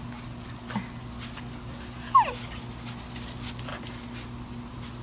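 A puppy gives one short, high whine that falls in pitch, about two seconds in, over a steady low hum.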